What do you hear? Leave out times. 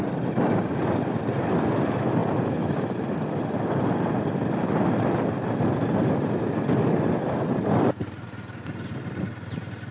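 Mahindra motorcycle being ridden.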